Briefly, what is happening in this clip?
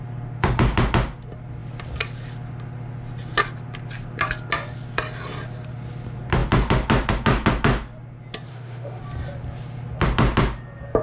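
Rubber spatula scraping cake batter out of a stainless steel mixing bowl, with four bursts of quick tapping as it knocks against the metal bowl to shake the batter off, and a few single clicks between.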